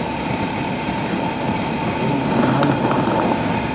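Motorcycle on the move, its engine and wind noise heard through a helmet-mounted camera's microphone, with a steady high tone and a few light clicks a little past halfway.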